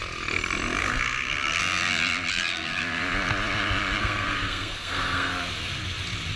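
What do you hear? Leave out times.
Dirt bike engine ridden hard, its revs rising and falling again and again through the gears, with wind rushing over a helmet-mounted microphone.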